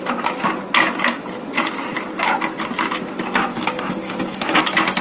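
Irregular sharp clicks and rattles of hard plastic toy parts as a minifigure is pushed into the cab of a toy truck, the sharpest click about half a second in.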